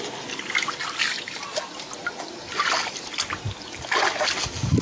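Water trickling and splashing in shallow muddy water as a person moves through it, with a few heavier thuds near the end like steps in wet mud.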